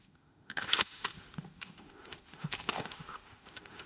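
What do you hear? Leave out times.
Flywheel foam blaster motors whirring down in falling pitch.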